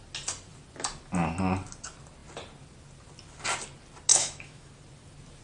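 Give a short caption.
Close-miked mouth sounds of eating a seafood boil: a scattering of short wet lip smacks and sucks as food and fingers are sucked clean.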